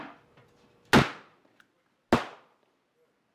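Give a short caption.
.45 Colt +P 325-grain rounds fired from a Ruger Super Redhawk revolver.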